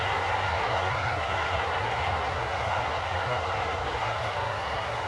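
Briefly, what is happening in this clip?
Steady rumbling, hissing soundscape from the dance's accompaniment track.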